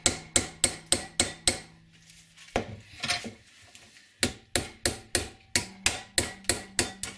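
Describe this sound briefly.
Hammer striking a thin steel strip against an aluminium tube clamped in a vise, bending the strip to the mast's curve.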